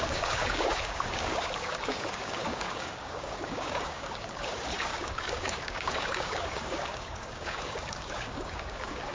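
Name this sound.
water noise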